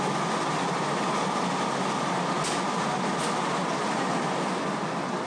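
Steady hum and hiss of a large indoor hall, such as its ventilation, with two sharp clicks about three quarters of a second apart near the middle.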